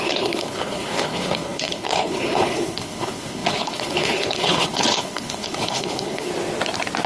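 A paper mailing envelope torn open and crinkled by hand: soft rustling with scattered sharp crackles, the loudest about two and seven seconds in.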